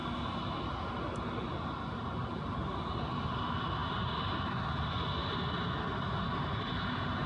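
Airbus A320neo's Pratt & Whitney geared turbofan engines at taxi power as the jet lines up on the runway: a steady whine over a low rumble, growing a little louder about two and a half seconds in.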